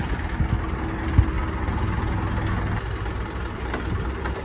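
Isuzu light truck's diesel engine idling with a steady low rumble, with a single knock about one and a half seconds in.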